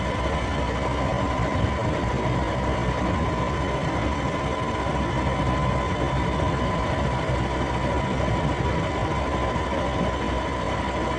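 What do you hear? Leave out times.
A two-wheeler running steadily while being ridden: a constant engine and road rumble with wind noise and a steady high whine.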